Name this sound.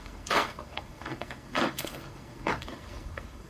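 clicks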